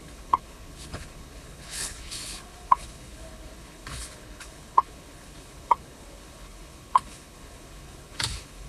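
Five short, sharp clicks at uneven intervals over a quiet background, with a brief hiss near the end.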